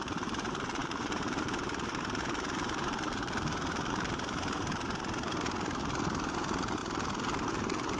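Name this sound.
concrete mixer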